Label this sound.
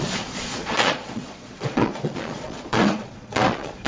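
plastic panel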